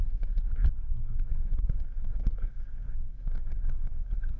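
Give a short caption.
Wind buffeting an action camera's microphone.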